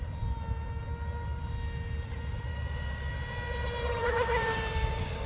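Mini Mono RC boat's electric brushless motor and propeller whining steadily at speed, one high tone with overtones. About four seconds in the boat passes close and the hiss of its spray swells with the whine.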